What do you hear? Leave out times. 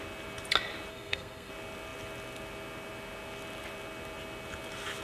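Steady electrical hum made of several held tones.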